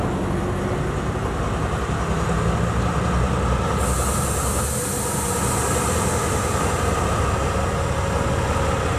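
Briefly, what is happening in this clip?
Diesel locomotive in OHE Cargo livery rolling slowly past, its engine running with a steady low drone.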